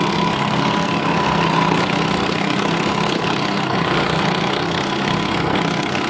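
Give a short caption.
Modified garden-tractor engines running steadily under load as two lawn tractors pull against each other in a tug-of-war, with a steady high whine over the engine note.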